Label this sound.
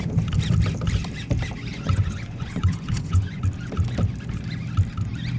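fishing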